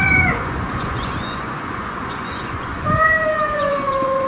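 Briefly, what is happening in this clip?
Two domestic shorthair cats yowling at each other in an aggressive standoff before a fight.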